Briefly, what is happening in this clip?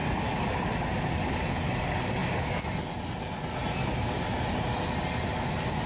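Covered hopper cars of a CSX freight train rolling past: a loud, steady rumble of steel wheels on the rails.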